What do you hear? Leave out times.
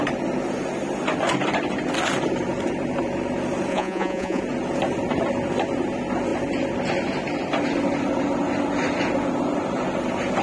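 JCB 3DX backhoe loader's diesel engine running steadily as the backhoe works.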